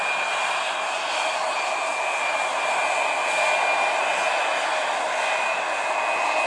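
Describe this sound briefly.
SkyWest CRJ700 regional jet rolling along the runway after landing, its rear-mounted GE CF34 turbofans giving a steady rush with a high whine that climbs slightly.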